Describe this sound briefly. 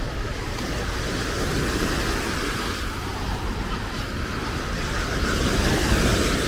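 Busy beach ambience.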